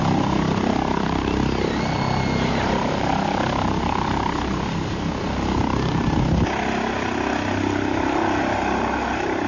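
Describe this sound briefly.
Airbus H145 air ambulance helicopter running with its rotors turning, a steady high turbine whine over the rotor noise.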